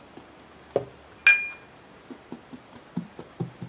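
A single glass clink with a short bright ring about one and a half seconds in, after a softer tick. About halfway through, faint quick soft taps begin, about four a second.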